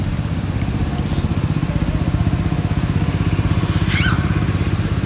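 A small engine running steadily with a low, fast, even chugging. A brief high chirp comes about three and a half seconds in.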